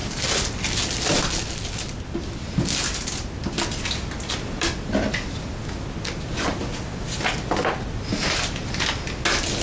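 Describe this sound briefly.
Bubble wrap and cardboard box packaging being handled: irregular crinkling and rustling, with scattered sharp clicks and knocks.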